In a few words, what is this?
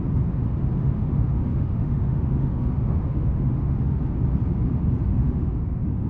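bullet train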